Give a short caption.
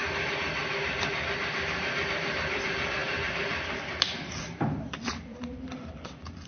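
Blister-pack packaging being torn open by hand.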